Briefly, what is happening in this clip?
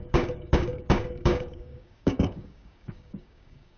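Rubber mallet striking a soap stamp pressed onto a bar of soap on a timber board.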